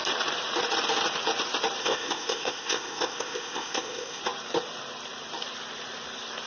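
Metal tongs clicking and tapping against the side and bottom of a cooking pot while a wad of paper towel is dabbed into the grease of browned ground venison. The clicks come irregularly, several a second, and thin out about four and a half seconds in.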